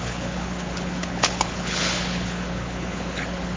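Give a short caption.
Gloved hands working wiring, hoses and plastic clips loose in an engine bay: a few sharp clicks and soft rustles over a steady low hum.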